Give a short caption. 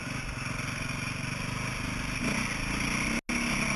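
2008 KTM 450 EXC's single-cylinder four-stroke engine running at low to mid revs while the bike is ridden, the throttle opening and closing.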